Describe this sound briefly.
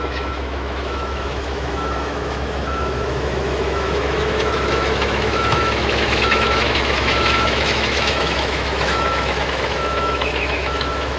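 Diesel engines of heavy earthmoving plant, an articulated dump truck and an excavator, running and revving up and down.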